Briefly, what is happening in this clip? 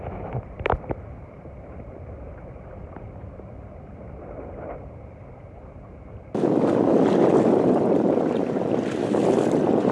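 Wind buffeting the microphone and water rushing along the hull of a small sailing sharpie under way.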